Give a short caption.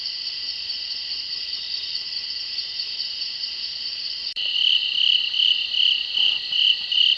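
Night crickets.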